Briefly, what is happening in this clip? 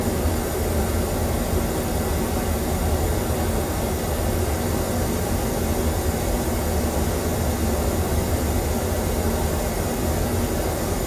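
Pink noise played through an auditorium's sound system as a test signal for measuring and equalising the room: a steady, unchanging hiss with a heavy bass rumble.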